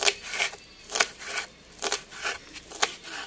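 Kitchen knife chopping fresh mint leaves on a wooden board, about two cuts a second.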